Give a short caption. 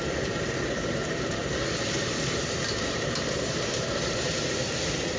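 Raw chicken pieces frying in oil and onion masala in a steel wok, stirred with a metal spatula that clicks and scrapes against the pan, over a steady rush from the gas wok burner.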